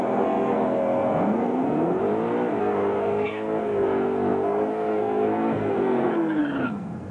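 Drag car doing a burnout: the engine revs up about a second in and is held at high revs while the rear tyres spin and squeal, then the revs drop away near the end.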